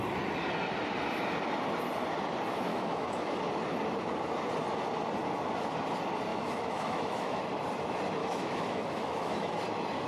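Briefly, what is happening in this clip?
Express passenger train hauled by a WAP-4 electric locomotive passing close by at speed.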